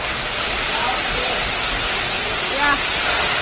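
Pretty loud, steady din of candy-factory production machinery on the factory floor: an even wash of noise with no distinct beats or strokes.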